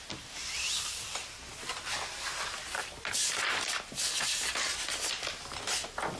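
Paper rustling as a notebook is opened and its pages leafed through, in short irregular bursts that come thickest in the second half.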